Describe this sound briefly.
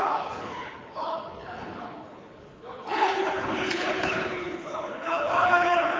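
Men's voices shouting in a large echoing hall around a kickboxing ring, with a few dull thuds from the ring.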